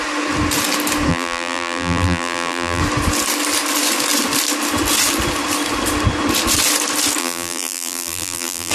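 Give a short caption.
Plastic saree packets rustling and crinkling as they are handled, with irregular small clicks and crackles over a steady low hum.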